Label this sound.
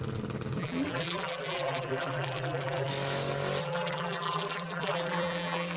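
truck engine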